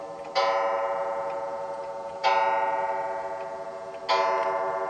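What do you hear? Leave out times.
Franz Hermle & Sons two-train wall clock striking the hour on its coiled gong.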